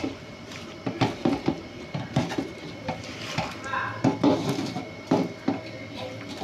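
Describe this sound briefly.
Light, irregular taps and clinks of fingers and watermelon pieces on a stainless steel plate as the pieces are picked off and dropped into a mixer-grinder jar.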